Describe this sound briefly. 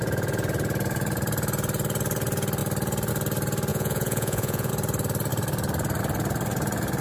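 Outrigger boat's engine running steadily underway at an even speed, with a loud low drone and a fast, even firing pulse.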